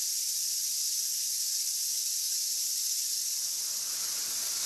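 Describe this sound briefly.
Steady high-pitched outdoor hiss.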